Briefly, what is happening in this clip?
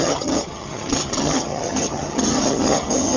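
Two-stroke dirt bike engine being ridden hard, its pitch rising and falling over and over as the throttle is worked and gears change.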